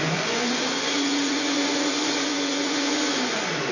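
Vitamix blender running on a load of frozen cherries, blueberries, kale and chia seeds. Its motor pitch rises about half a second in, holds steady, then falls as it winds down and stops near the end.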